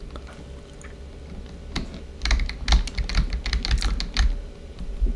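Clicks and taps on a computer keyboard with soft low thumps, a quick run starting about one and a half seconds in and lasting about two and a half seconds, after a faint hush.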